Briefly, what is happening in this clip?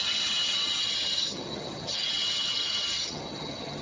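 Thin abrasive wheel grinding serration grooves into a steel vise jaw.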